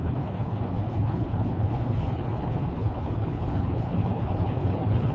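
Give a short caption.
Steady tyre and engine noise of a car cruising at highway speed, heard from inside the cabin as a low, even drone.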